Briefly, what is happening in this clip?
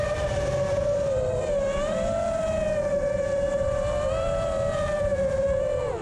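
FPV freestyle quadcopter's brushless motors and propellers whining, recorded by the onboard camera.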